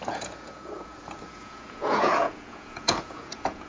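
Metal parts and hand tools clicking and knocking on a workbench as a transmission valve body is taken apart, with a short scraping rasp about two seconds in.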